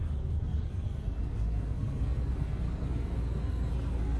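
River car ferry's engine running steadily under way: a continuous low rumble with a wash of noise above it.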